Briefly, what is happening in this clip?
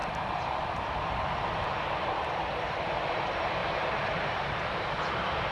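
Airbus A320 airliner's jet engines running as the aircraft rolls along the ground, a steady jet noise that grows gradually louder.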